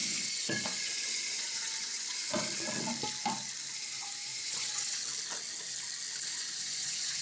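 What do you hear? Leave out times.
Kitchen tap running hard into a sink while a metal wok is rinsed under it, with a few sharp knocks of the pan against the sink.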